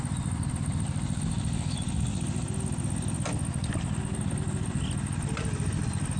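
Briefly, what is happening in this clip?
A small engine running steadily, a low, even drone.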